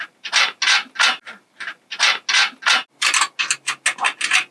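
Ratchet wrench clicking in short runs as it tightens a 3/8-inch bolt at a greenhouse frame joint; the clicks come quicker in the second half.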